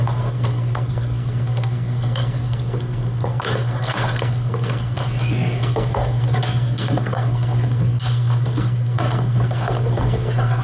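A Funko Pop window box being opened by hand, its cardboard flap and clear plastic insert making scattered clicks, taps and crinkles, the loudest a pair of sharp clicks about four seconds in. A steady low hum runs underneath.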